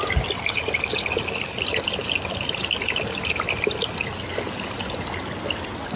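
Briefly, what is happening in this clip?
Small shallow creek trickling and babbling over stones and debris, faint and continuous.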